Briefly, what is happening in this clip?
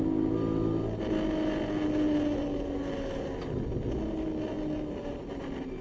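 BMW E21 race car's naturally aspirated 2.7-litre M20 straight-six heard from inside the cabin, revving hard: the engine note climbs under acceleration and drops as the car slows for corners.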